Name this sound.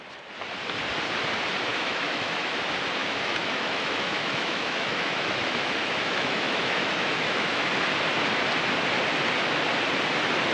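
waterfall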